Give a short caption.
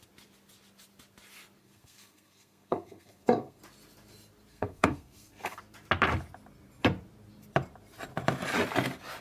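Rusty metal plane parts being handled.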